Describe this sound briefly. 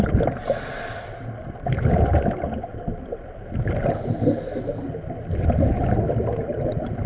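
Scuba breathing heard underwater.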